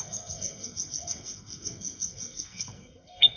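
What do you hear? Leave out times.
Ruby-throated bulbul (kutilang emas) calling: a rapid, high-pitched pulsing chatter.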